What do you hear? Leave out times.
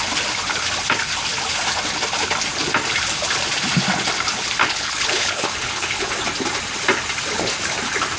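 Steady rushing noise like running water.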